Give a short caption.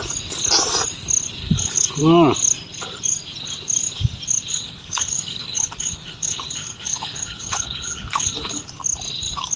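Insects chirping in a steady rapid high pulse, with close-up chewing and lip-smacking clicks from a man eating boiled pork by hand.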